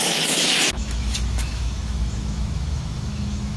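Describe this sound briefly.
Aerosol can of Great Stuff expanding foam hissing as foam is sprayed through its straw into a gap.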